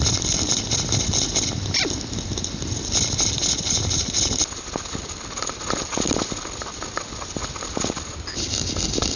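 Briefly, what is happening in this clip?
Continuous rattling and rolling noise from a bicycle and its handlebar-mounted camera riding over paths.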